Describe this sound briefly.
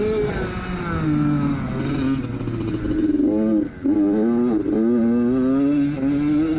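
Dirt bike engine heard from on the bike, revving up and falling back again and again as the rider accelerates, shifts and rolls off through a motocross lap.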